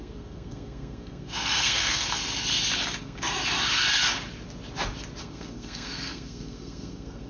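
Air sucked through a drinking straw out of a zip-top bag of peppers: two hissing draws, the first about a second and a half long, the second about one second, followed by a small click.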